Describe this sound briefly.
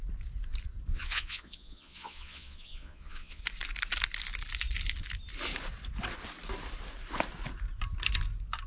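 Plastic food packaging crinkling and rustling as it is handled, with many small irregular clicks and crackles.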